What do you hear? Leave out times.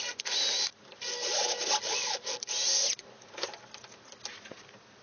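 Metal-on-metal scraping as a hand tool works the edges of a small machined steel collar held in a bench vise.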